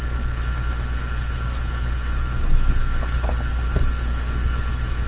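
Steady low electrical hum over faint room tone, with a few faint clicks around two and a half to three and a half seconds in.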